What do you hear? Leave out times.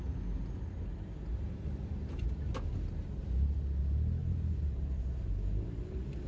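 Engine and road rumble heard inside the cabin of a Mk5 Golf GTI with its turbocharged 2.0-litre four-cylinder, swelling and easing repeatedly as the car pulls away and slows in traffic.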